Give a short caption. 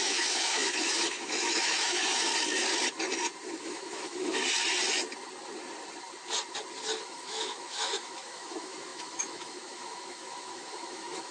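Wood lathe spinning a small magnolia hollow form while a hollowing tool cuts inside it through the opening.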